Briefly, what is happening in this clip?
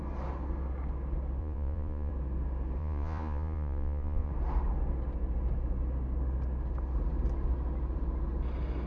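Car driving on city streets heard from inside the cabin: a steady low rumble of engine and tyres on the road.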